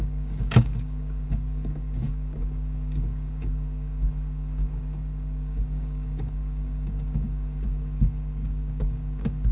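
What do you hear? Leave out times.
Barn owl shuffling and scratching in the dry litter of a wooden nest box.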